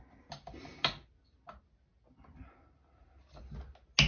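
Sharp clicks and knocks of a hand tool and parts being handled on a partly dismantled Stihl MS461 chainsaw, about five scattered strikes with quiet between them, the loudest near the end.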